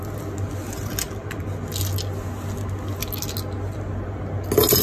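Small jewelry pieces and packaging being handled: faint clicks and rustles, with a louder, brief handling noise near the end.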